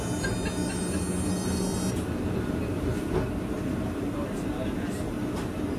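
Blackpool Centenary tram running, heard from inside the saloon: a steady rumble of wheels on rail with a low motor hum. A high thin whine over it stops suddenly about one and a half seconds in.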